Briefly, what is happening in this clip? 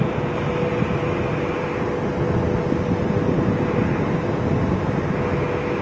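Pesa Elf (EN76) electric multiple unit standing at the platform, its onboard equipment running with a steady hum and one held mid-pitched tone over a low rumble.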